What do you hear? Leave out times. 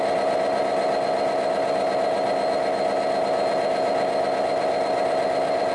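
A Class 66 locomotive's EMD 710 two-stroke V12 diesel engine running steadily, heard from inside the engine room, with an even, unchanging drone.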